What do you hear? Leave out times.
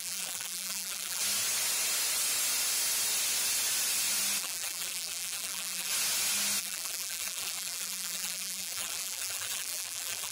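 Stand-mounted, water-fed diamond core drill running under load, its large core bit cutting through a masonry wall.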